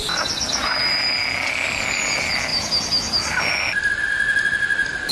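Nature ambience recordings spliced together: a chorus of animal calls with rapid repeating trills and a few quick falling calls, then a steady high-pitched tone, then a steady, even higher tone. Each change comes abruptly.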